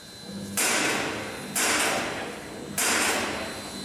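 Heavy hammer blows on metal: three sharp, ringing strikes about a second apart, each dying away slowly in the echoing workshop, with a fourth landing at the very end.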